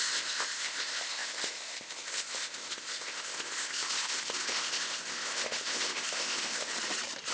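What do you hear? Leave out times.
Mountain bike tyres rolling fast through a deep layer of dry fallen leaves: a steady crunching and crackling with many sharp clicks.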